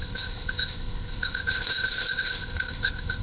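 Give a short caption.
Hunting dogs' collar bells ringing and jingling steadily as the dogs move and tug at a dead wild boar.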